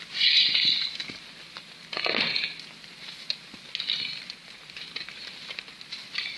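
Bare hand digging into and breaking apart a termite mound's hard earth: faint crumbling and scraping, with one sharp crunch about two seconds in. Short high-pitched chirps come and go three times.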